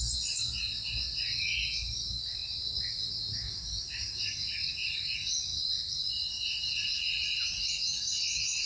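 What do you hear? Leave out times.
Steady, high-pitched insect chorus of crickets or cicadas, with short chirping calls coming and going over it.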